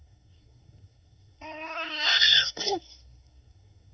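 A baby's voice: one drawn-out vocal sound rising steadily in pitch, starting about one and a half seconds in, followed by a short second sound.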